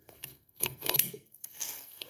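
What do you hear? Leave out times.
Things being handled on a kitchen counter: irregular clicks, knocks and rubbing.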